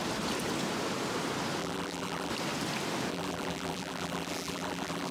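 Steady rush of river water flowing over rocks, an even hiss with no change in level, with a few faint ticks.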